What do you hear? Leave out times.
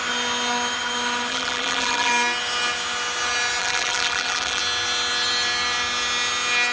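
Electric router running at a steady whine as its bearing-guided binding cutter cuts a 6 × 2 mm rebate into the wooden edge of a Telecaster body.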